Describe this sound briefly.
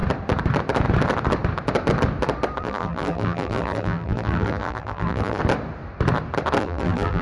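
Loud aerial fireworks display: a dense, unbroken run of bangs and crackling pops.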